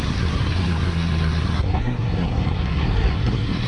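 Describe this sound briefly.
Hero XPulse's single-cylinder engine running steadily under a rider on a rough dirt track.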